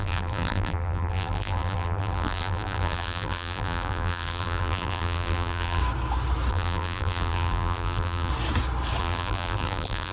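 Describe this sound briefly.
Cloth rag rubbing and wiping over a Mercedes W140's engine cover and intake manifold, with scattered light clicks and knocks. A steady low hum runs underneath.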